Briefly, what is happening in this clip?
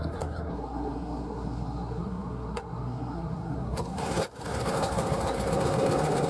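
Honda EM2200X portable generator pull-started.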